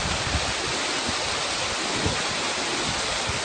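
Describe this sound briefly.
Steady rushing of stream water cascading over rock ledges at a waterfall, with wind gusting on the microphone.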